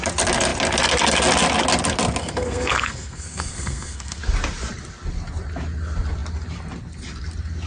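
Dry food (seeds and nuts) tossed from a container onto a wooden deck: a dense rattle of small pattering clicks for about two seconds. Then sparse, quieter clicks and rustles as a raccoon feeds among the scattered food.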